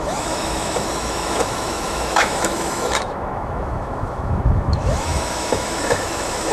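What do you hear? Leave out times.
Cordless drill-driver driving screws that fix a mounting bracket to a solar panel.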